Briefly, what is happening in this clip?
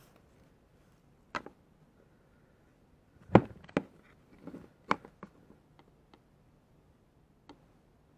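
Hands handling small objects on a workbench: scattered sharp clicks and knocks as things are picked up and set down.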